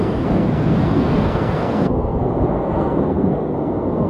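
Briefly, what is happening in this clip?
Whitewater rapid on a swollen, muddy river rushing and crashing around a kayak, with waves splashing over the boat and the camera.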